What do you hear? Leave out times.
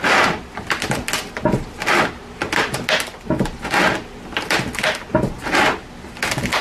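3D-printed plastic bath bomb mold being pressed and turned by hand as the mix is packed in: a run of irregular plastic clicks and knocks.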